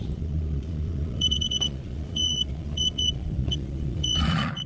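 Steady low outdoor rumble, with a string of short, high-pitched chirps starting about one and a half seconds in and a brief hiss about four and a half seconds in.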